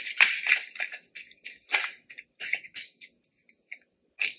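Tarot cards being handled and squared up on a table: an irregular run of crisp card rustles, slides and taps, busiest in the first second and with a last one near the end.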